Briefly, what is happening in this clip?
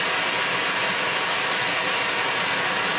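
Oxy-fuel cutting torch blasting its cutting-oxygen jet: a loud, steady hiss that starts suddenly as the lever is pressed. The jet burns through the red-hot steel and throws sparks.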